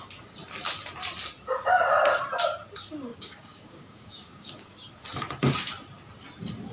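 Small plastic seasoning sachets crinkling and rustling as they are handled and torn open, in scattered bursts, with one sharp knock about five seconds in.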